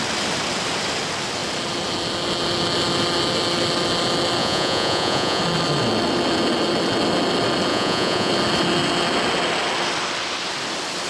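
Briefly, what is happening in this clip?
Onboard sound of a Skywalker FPV model plane in flight: wind rushing over the camera microphone, with the steady whine of its electric motor and propeller.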